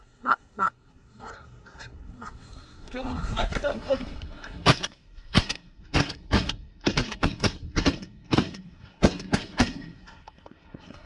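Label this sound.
goose, shotgun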